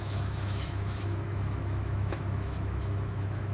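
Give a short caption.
Hands rubbing across a floured worktop and pressing pizza dough flat, heard as soft brushing and rubbing patches, over a steady low hum.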